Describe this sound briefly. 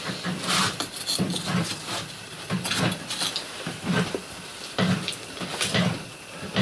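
Irregular scraping and light knocks of brick and clay being handled by hand at an opening in a brick stove's flue wall.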